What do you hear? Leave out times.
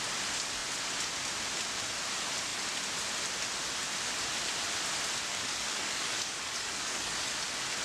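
Rainstorm: a steady downpour falling on leafy trees and grass, an even, unbroken hiss.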